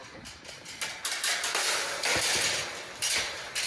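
A tubular steel farm gate being swung open, with uneven rattling and clattering that is loudest in the middle.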